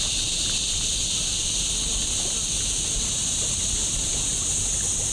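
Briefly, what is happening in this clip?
Chorus of insects, likely cicadas, giving a steady, high, even buzz with no break, over a faint low rumble.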